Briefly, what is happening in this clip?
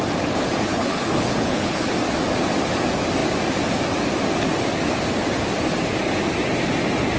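Swollen, muddy flood river rushing steadily over its rapids: a continuous, even roar of fast water.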